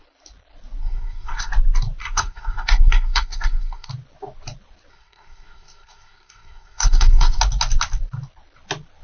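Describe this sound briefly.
Typing on a computer keyboard.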